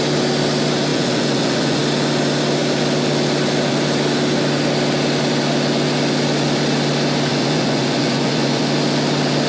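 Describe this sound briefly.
Steady drone of a Mooney 201's four-cylinder Lycoming engine and propeller at about 55% power in level cruise, heard inside the cabin with a steady rush of air over it.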